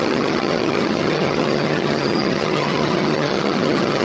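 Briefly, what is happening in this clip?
R188 subway train pulling into the station and slowing to a stop, its wheels running loudly on the rails with thin high squeals. As it halts, a short sharp hiss sounds and the noise drops away.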